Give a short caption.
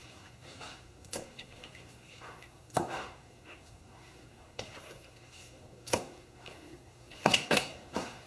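Knife knocking on a plastic cutting board as green onions are handled and their root ends trimmed off: scattered single sharp knocks.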